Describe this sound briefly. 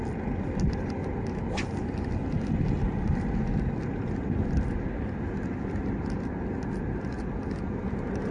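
Wind buffeting the microphone: a steady low rumble that swells in gusts now and then, with scattered light clicks over it.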